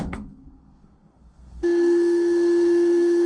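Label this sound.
air compressor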